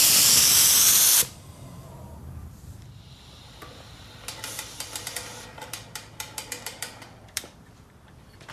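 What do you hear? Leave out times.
Compressed-air paint spray gun spraying a coat of paint.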